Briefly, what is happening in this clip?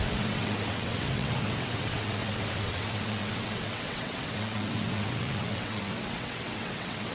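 Steady hiss of wind through the bare hardwood trees.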